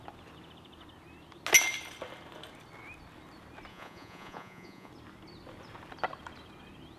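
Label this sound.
disc golf basket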